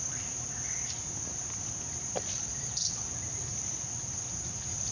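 Steady high-pitched insect drone, unbroken throughout, with a few faint short chirps and a couple of light clicks.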